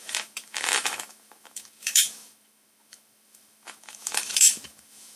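Thin twin-lead speaker wire being handled and pulled straight: three short bursts of rustling and scraping, the sharpest about one and a half seconds in.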